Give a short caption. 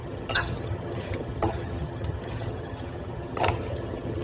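A spoon stirring and tossing spice-coated jackfruit pieces in a stainless steel pan: soft squishing of the wet masala with a few light knocks of the spoon against the pan.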